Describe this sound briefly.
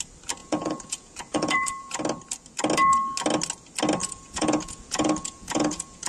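Hydraulic bottle jack being pumped by hand to press a new bushing into a tractor's frame pivot.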